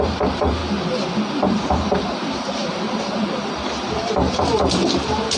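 Plastic clicks and knocks with low thuds as a ring light and its phone-holder bracket are handled and fitted onto a tripod stand, coming in three short runs of clicking.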